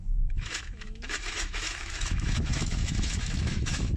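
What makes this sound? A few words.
car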